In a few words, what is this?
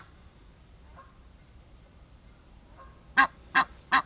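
goose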